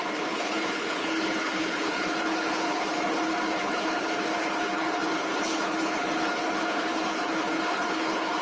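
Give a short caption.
Steady hum inside a CTA 3200-series rail car: an even machinery noise with a few steady whining tones, holding at one level.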